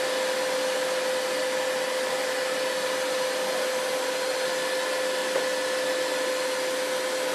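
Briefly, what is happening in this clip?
Bambu Lab 3D printer running while it prints a first layer: a steady fan whir with a constant hum, and higher motor tones that switch on and off in short stretches as the print head moves across the bed.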